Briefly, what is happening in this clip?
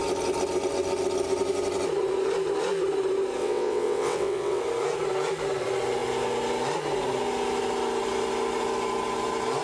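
Yamaha four-cylinder motorcycle engine in a homemade dune buggy running steadily just after a cold start.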